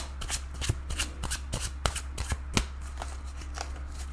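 A small oracle deck printed on playing-card stock being shuffled by hand: quick card strokes, about four a second, that thin out and fade after about three seconds.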